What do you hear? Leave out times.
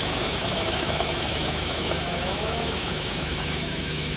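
Makgeolli poured into a large metal basin of frothy rice-wine bread batter, the liquid splashing and gurgling over a steady hiss and low hum.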